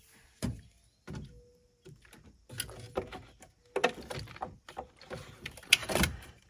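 A car battery being lowered and worked into its plastic tray in the engine bay: a string of knocks and scrapes of the battery case against the tray, the loudest a little after five and a half seconds in.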